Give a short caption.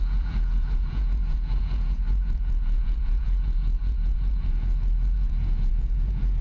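Steady, loud low rumble of a boat's engine running close by.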